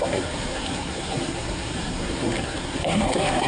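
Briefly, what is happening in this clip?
Water splashing and sloshing around a landing net at the side of a fishing boat.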